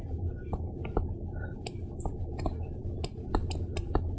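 A stylus tapping and stroking on a tablet screen while handwriting a word: a run of light, irregular ticks over a low steady hum.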